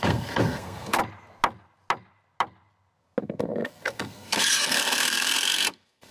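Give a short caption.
Hammer driving nails into a 2x4 shed wall frame, nailing it down to the plywood floor.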